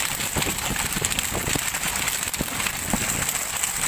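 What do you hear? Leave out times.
Wind buffeting the microphone outdoors.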